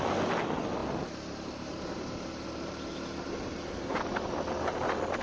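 Motorcycle running at road speed, its engine nearly buried under heavy wind rushing over the microphone, with a few sharp knocks about three and a half to four and a half seconds in.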